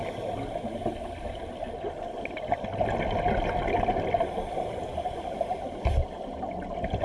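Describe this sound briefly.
Scuba diver breathing underwater through a regulator.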